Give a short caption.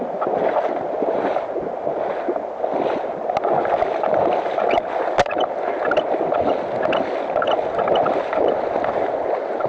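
Fast, shallow mountain river rushing over stones close by: a steady water noise with many small splashes and clicks scattered through it.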